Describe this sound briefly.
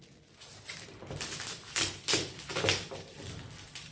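Shiny metallic gift-wrap paper crinkling and tearing as it is pulled off a cardboard box, in an irregular run of short crackles and rustles.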